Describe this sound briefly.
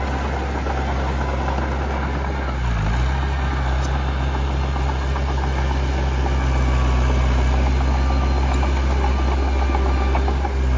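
Heavy diesel engine of earth-moving machinery running steadily at a deep, even pitch.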